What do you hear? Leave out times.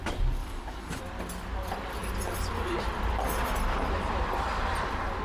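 Keys and shop doors being worked while the shop is locked up: scattered clicks and clanks over a steady low rumble of handling noise on a body-worn camera.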